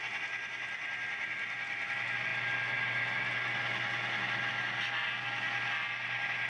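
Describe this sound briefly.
Sound-equipped HO scale model of an EMD FT diesel locomotive, its Tsunami DCC sound decoder playing a diesel prime mover through the model's small speaker as the locomotive runs along the track.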